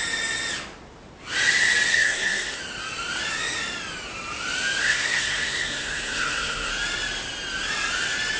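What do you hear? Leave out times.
Furibee F36 micro quadcopter's brushed motors and tiny propellers whining, the pitch wavering up and down as the throttle and corrections change.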